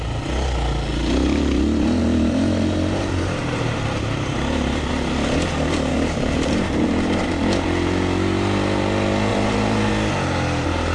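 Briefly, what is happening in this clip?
Dirt bike engine running under constantly changing throttle on a rough trail, its pitch rising and falling over and over as the rider accelerates and backs off.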